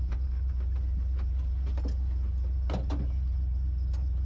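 Competition winch truck's engine idling, heard from inside the cab as a loud, steady low drone. Several short, sharp clicks and rattles from the cab sound over it, the loudest a quick pair about three seconds in.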